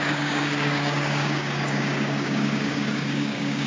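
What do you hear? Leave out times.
eXmark Metro 48 walk-behind commercial mower running steadily at mowing speed while cutting grass, its engine holding an even note throughout.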